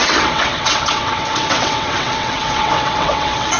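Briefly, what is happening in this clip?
Steady hum of an inflatable costume's blower fan under scattered clicks, clatter and rustling of things being handled on a kitchen counter.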